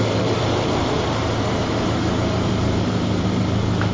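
Subaru Crosstrek Wilderness's flat-four engine running at low speed as the car creeps forward, a steady low hum.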